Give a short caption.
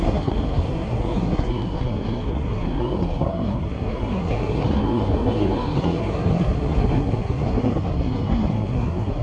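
Wind rushing over the microphone of a camera carried by a paraglider in flight.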